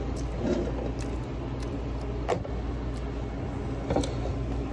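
Knocks and clicks from a phone camera being gripped and moved, two louder knocks about two and a half and four seconds in, over a steady low room hum.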